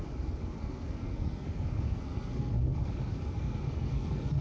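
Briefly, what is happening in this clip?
Wind rumbling on the microphone of a camera moving along a road at riding speed, mixed with low road and tyre noise.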